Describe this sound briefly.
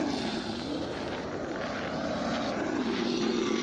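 Simulated engine note from a Sense ESS One Plus sound module on a Losi Baja Rey RC truck, played through its speaker while the truck drives. The pitch rises and falls with the throttle.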